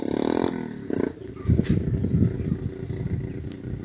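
Wind buffeting the microphone on an open grassy ridge: a low, irregular rumble that comes in gusts, strongest in the second half.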